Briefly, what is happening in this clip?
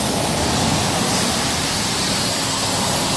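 Compressed-air paint spray gun hissing steadily as black paint goes onto a pickup truck body.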